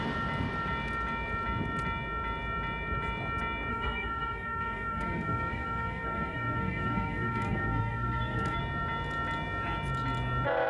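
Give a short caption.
Railroad grade-crossing bell ringing steadily as the crossing gates come down, over wind noise.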